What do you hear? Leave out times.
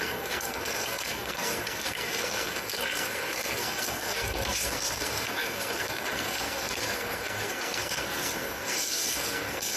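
Steel spoon stirring milk reducing down for palkova in a wide steel pot, with faint scraping and light clicks of the spoon against the pot's sides and bottom; the milk is stirred often so no cream skin forms.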